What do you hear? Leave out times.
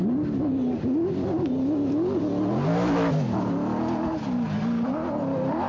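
Toyota off-road trophy truck's race engine at full throttle on a desert dirt track, its pitch rising and falling constantly as the throttle works over the bumps.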